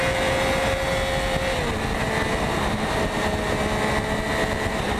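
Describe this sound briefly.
Ducati Diavel's V-twin engine under way on the road, heard from the bike itself over heavy wind rush.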